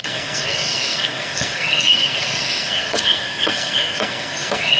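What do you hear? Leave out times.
Bags and gear rustling as they are set down.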